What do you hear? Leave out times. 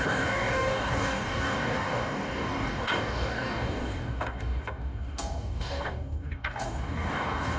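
A few sharp metallic clicks as a spacer is worked into a steel crossmember hole with a telescoping magnet pickup tool.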